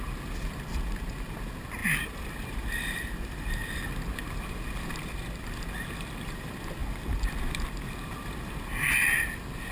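Wind and water noise on a small motorboat at sea, a steady rushing hiss with low rumble on the camera microphone. Two short high-pitched cries cut through it, one about two seconds in and one near the end.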